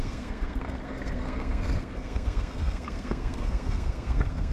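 Mountain bike riding down a dirt singletrack at speed: wind buffeting the microphone and tyres rolling over the trail, with frequent small rattles and clicks from the bike.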